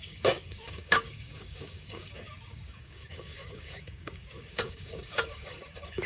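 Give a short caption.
A metal ladle stirs bubbling caramel in an aluminium pot, scraping and knocking in irregular clusters against the pot's base and sides.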